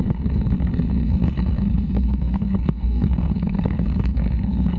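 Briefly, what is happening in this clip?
Steady, loud low rumble of wind buffeting the microphone along with the rattle of a mountain bike rolling over a rocky dirt trail.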